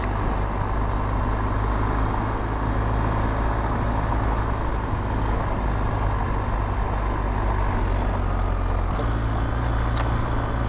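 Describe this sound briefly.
Motorcycle engine running steadily under way on a dirt road, with constant wind and road noise.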